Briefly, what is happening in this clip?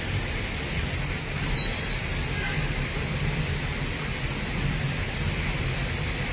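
Steady hiss of falling rain, with two high whistle tones over it.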